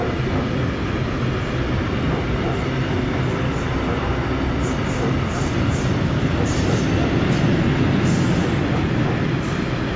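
Freight train of tank wagons rolling past, its steel wheels running steadily on the rails. A run of short, high-pitched sounds comes between about five and nine seconds in.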